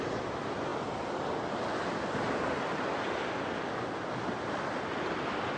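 Rough sea surf breaking and washing around rocks on a rocky shore, a steady roar of churning water.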